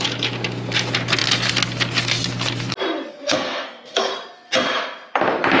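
Small parts and hardware clicking as they are handled over a steady low hum, then several sharp hammer blows, about half a second apart, in the second half.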